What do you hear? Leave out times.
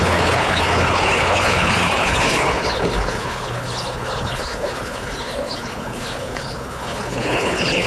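Irish Rail 22000 Class diesel multiple unit approaching slowly, its underfloor diesel engines running with a steady low hum.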